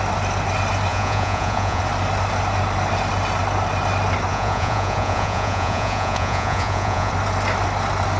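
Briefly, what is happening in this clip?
Diesel engines of several Caterpillar 583 sideboom crawlers running under load as they lift an overturned locomotive.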